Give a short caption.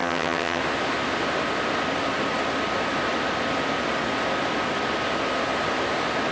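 Steady rushing airflow noise inside an MD-80 airliner's cockpit in flight, even and unchanging, with a thin steady whine held over it.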